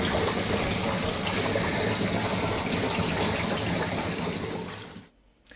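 Water running steadily into a boat's newly installed water tanks through the hoses, both tanks filling from a single fill point. It tapers off and stops about five seconds in.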